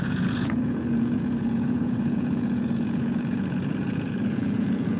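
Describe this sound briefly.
An engine running steadily, with a constant low hum.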